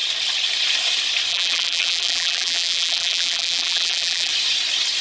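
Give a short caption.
Chicken wings and garlic cloves frying in hot oil in a wok, sizzling steadily, with a few faint ticks as they are turned with a wooden spatula.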